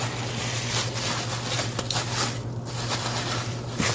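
Plastic bubble wrap crinkling and rustling as a hand handles it, over a steady low hum.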